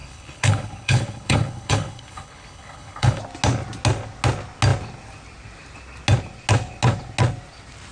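Heavy cleaver chopping ginger on a thick wooden chopping block: sharp knocks about two to three a second, in three runs of four or five with short pauses between.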